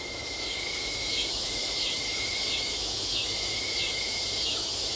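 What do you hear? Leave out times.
Insects calling.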